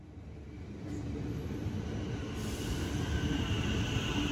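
High Capacity Metro Train (HCMT) electric train running. Its rumble fades in at the start, and a high steady electric whine joins about two and a half seconds in.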